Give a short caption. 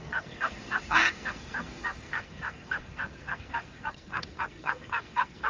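Mallard hen quacking.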